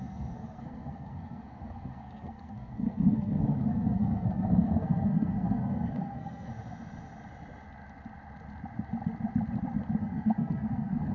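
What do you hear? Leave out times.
Scuba breathing heard underwater through a regulator.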